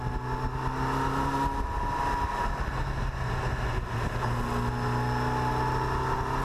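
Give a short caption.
Yamaha FZ8 Fazer's 779 cc inline-four engine under way, heard on board over a steady rush of wind.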